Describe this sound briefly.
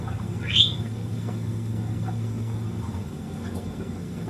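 Pet birds giving scattered brief chirps and squawks, one sliding in pitch, over the steady low hum of running aquarium equipment.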